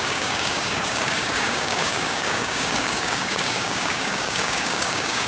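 Heavy rain with water streaming off a roof edge onto wet concrete: a steady hiss that cuts out for a moment near the end.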